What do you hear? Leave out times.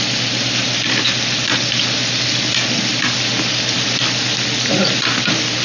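Fishcake hotteok shallow-frying in hot oil: a steady sizzle broken by frequent sharp crackles and pops.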